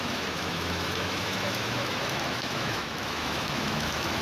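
Heavy rain falling on wet stone paving, a steady hiss of rain.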